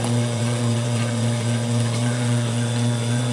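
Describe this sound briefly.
Sherline mill's spindle motor running steadily, an even electric hum that holds the same pitch and level throughout.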